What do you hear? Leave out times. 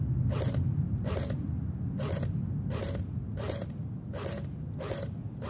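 CYMA 028U AK-style airsoft electric gun firing in semi-automatic, single shots.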